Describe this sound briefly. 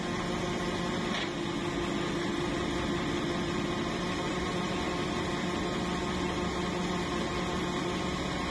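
Truck engine idling steadily, with a few short knocks.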